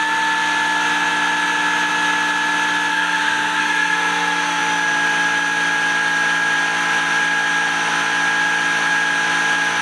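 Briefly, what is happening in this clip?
A few knocks.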